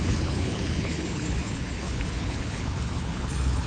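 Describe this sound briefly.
Steady low rumble of distant road traffic, an even urban background hum with no single event standing out.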